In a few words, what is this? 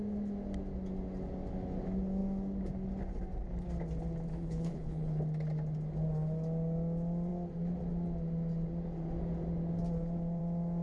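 car engine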